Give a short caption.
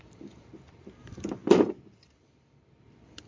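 Plastic housing of a CRT television's deflection yoke cracking and snapping as it is pried and broken apart by hand and with a hand tool, with small metal clicks from the tool and clips. The snaps come irregularly, a dozen or so.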